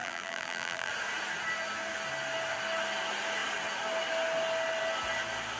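Mondial Turbo Cycle AP-36 corded stick vacuum cleaner running steadily, a constant motor whine as it vacuums the sofa.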